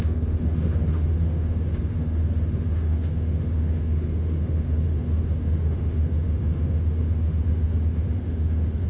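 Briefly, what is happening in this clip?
Steady low rumble inside a Class 170 Turbostar diesel multiple unit on the move, from its underfloor diesel engines and wheels on the rails, with a constant engine drone.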